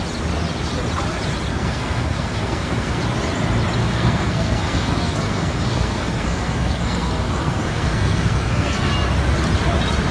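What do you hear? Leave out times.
Steady outdoor ambience by the sea: a low rumble and hiss.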